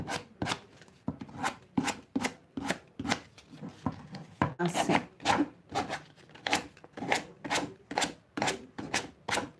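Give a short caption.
Sandpaper rubbed in quick back-and-forth strokes along the edge of a wooden plaque, sanding away the overhanging thin decoupage paper.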